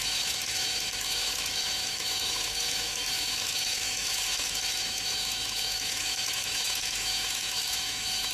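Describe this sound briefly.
Model train running along the track, its small motor giving a steady high whine over a rattle of wheels and mechanism.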